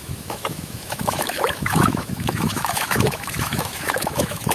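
A mud-caked toy mask being swished and scrubbed by hand in a basin of muddy water: irregular sloshing and splashing that picks up about a second in.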